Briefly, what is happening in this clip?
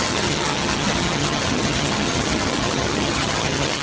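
Ocean surf washing over a rocky shore, with wind buffeting the microphone.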